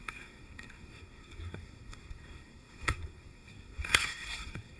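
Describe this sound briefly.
Skis and poles moving slowly through deep powder snow: soft scuffing and crunching.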